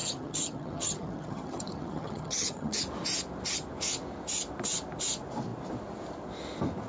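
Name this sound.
spray can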